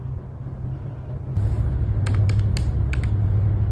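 Calculator keys being pressed: a quick run of about five sharp plastic clicks a little past halfway, over a steady low hum.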